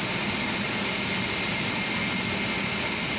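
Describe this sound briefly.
Heavy industrial machinery running.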